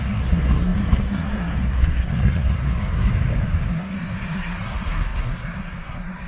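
Wind buffeting the camera microphone in open country: an uneven low rumble under a steady hiss, swelling a little about two and a half seconds in and easing toward the end.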